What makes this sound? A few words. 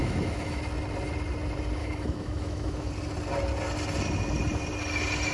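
lathe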